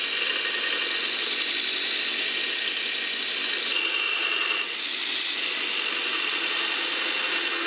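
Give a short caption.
Power tool grinding steel: a loud, steady abrasive hiss with a high squeal. Its tone changes abruptly several times.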